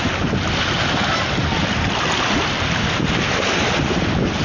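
Wind buffeting the microphone over the steady wash of small waves on open water.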